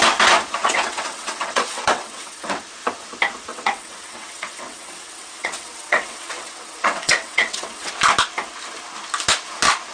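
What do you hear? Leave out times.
Ground pork frying in a frying pan with a steady sizzle, stirred with a wooden spatula that knocks and scrapes against the pan.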